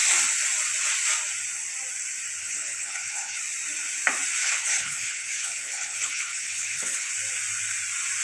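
Chopped tomatoes and green chillies sizzling in hot oil in a kadai, frying down to soften for a rasam base, with a steady hiss. A wooden spatula stirs them, with one sharp tap about four seconds in.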